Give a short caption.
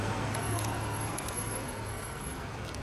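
Police cruiser driving past.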